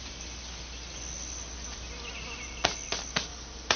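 Insects chirping in a steady high-pitched trill over a low steady hum. In the last second or so, four sharp clicks cut in, louder than the insects.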